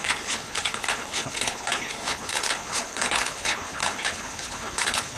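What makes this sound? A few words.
poultry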